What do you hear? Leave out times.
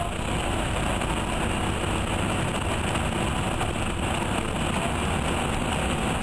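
Steady engine and road noise heard from inside a moving Nova Bus RTS city bus, with a faint whine for part of the ride.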